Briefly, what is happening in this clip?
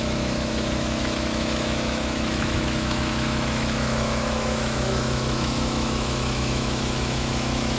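An engine running steadily at one speed throughout.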